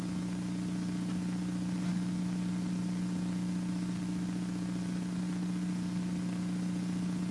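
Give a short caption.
Steady low electrical hum from the chamber's sound system, unchanging throughout.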